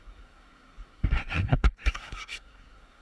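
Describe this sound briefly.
Steady rush of a shallow, rocky river.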